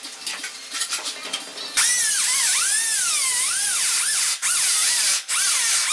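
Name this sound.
cut-off tool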